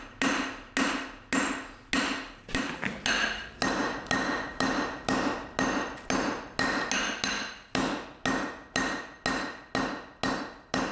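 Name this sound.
hammer on anvil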